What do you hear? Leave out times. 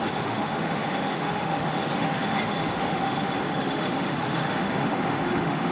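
Steady outdoor hum of a vehicle engine running in the background, with a faint steady tone above it.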